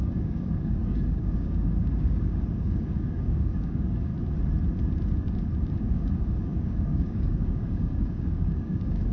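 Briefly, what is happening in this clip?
Jet airliner's engines at takeoff power heard from inside the cabin, a steady loud rumble with a few thin fan whines, during the takeoff roll.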